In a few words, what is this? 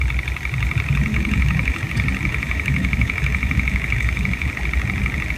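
Stirling engine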